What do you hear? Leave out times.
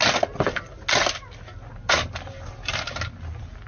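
Shovel blade digging and scraping into stony, gravelly dirt: a run of sharp, irregular scrapes and strikes.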